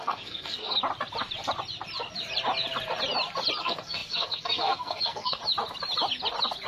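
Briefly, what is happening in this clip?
A flock of free-range village chickens (ayam kampung): many chicks peeping constantly in quick, high, falling chirps, with hens clucking lower underneath.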